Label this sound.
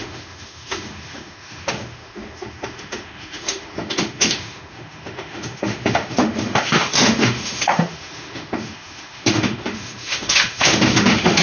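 power drill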